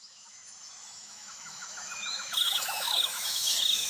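Natural outdoor ambience fading in from near silence: a series of faint chirps, then from about halfway a steady high hiss with repeated insect trills.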